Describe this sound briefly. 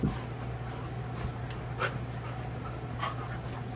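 A golden retriever and a black puppy play-wrestling, with a handful of short, sharp sounds spread through.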